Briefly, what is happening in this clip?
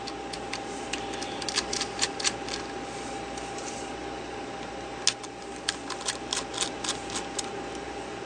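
Scattered small clicks and taps of a laptop hard drive being handled and a precision screwdriver turning out the mounting studs on its side, over a faint steady hum.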